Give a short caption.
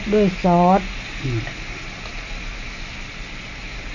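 Diced pork frying in a hot steel pan, a steady sizzle as it is stirred with a metal spatula.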